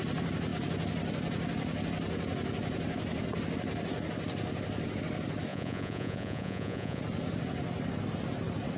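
An engine idling steadily with an even, rhythmic low rumble that eases off slightly, with a brief click near the middle.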